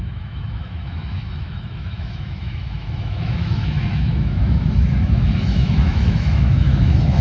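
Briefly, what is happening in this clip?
Business jet's engines passing on the runway.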